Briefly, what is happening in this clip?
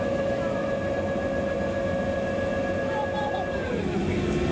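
Steady machinery hum inside a tourist submarine's cabin.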